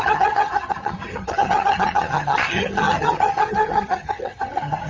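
People laughing in quick repeated bursts, broken by short pauses.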